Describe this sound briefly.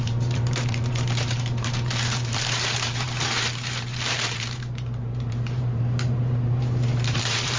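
Parchment paper crinkling and rustling as a freshly baked loaf is lifted out of a stainless steel pot by the paper and moved onto a wire cooling rack, over a steady low hum.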